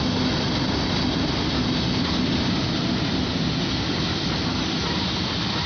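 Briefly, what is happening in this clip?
Class 37 diesel locomotive, with its English Electric V12 engine, hauling a train past at close range.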